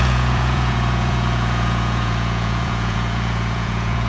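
Ghazi tractor's diesel engine running steadily under load as it pulls a cultivator through dry soil, fading slightly as it moves away.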